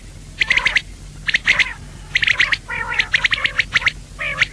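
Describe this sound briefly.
Recorded quail calls of the kind played to lure quail into nets: group after group of rapid, short, high-pitched notes with brief pauses between them, over a faint steady low hum.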